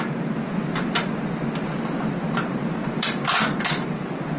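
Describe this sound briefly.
Small metal parts clicking and clinking as a torque arm, washer and nut are fitted onto the axle of an e-bike rear hub motor: a few light clicks.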